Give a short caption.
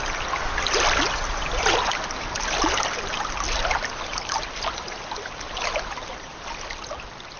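Water splashing and dripping from canoe paddle strokes, over a steady wash of water.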